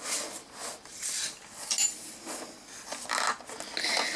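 Colour pencils being handled in their metal tin: soft scraping and rubbing, a sharp metallic click with a brief ring about two seconds in, and a louder scrape about three and a half seconds in.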